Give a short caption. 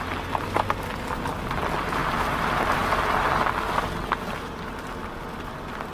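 A car engine running with a steady low hum.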